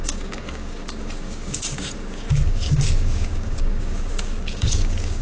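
Trading cards handled with nitrile-gloved hands: light clicks, taps and rustles as the cards are shuffled through, with a few soft knocks about two, two and a half and four and a half seconds in.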